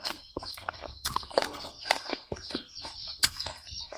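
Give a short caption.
Wet eating sounds of hand-eating rice and spicy pork curry: sharp mouth smacks and chewing clicks. Behind them, birds chirp in a quick, continuous run of short falling chirps.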